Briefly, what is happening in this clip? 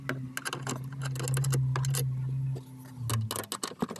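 Socket ratchet wrench clicking in quick runs with short pauses as it loosens the bolts holding a car seat's rails to the floor.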